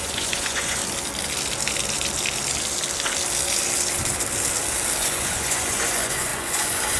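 Garden hose spray nozzle spraying water onto freshly sawn eastern red cedar slabs, rinsing off the sawdust: a steady hiss and spatter of water on wet wood.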